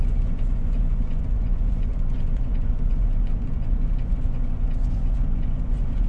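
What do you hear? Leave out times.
Peterbilt semi tractor's diesel engine idling steadily, heard from inside the cab as a low, even drone.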